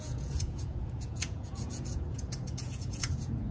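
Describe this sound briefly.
Repeated short scratching strokes of a steel wire brush scrubbing a spark plug clean, with a few sharp clicks.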